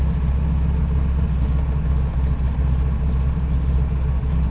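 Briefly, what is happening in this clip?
The nine-cylinder Pratt & Whitney R-1340 Wasp radial engine of an AT-6 Texan running steadily in flight, heard inside the rear cockpit as a loud, even, low drone.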